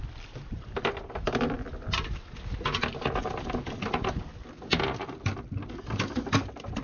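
Freshly caught mackerel thrashing on the hooks and flapping against the boat's fibreglass deck, making irregular slaps and knocks.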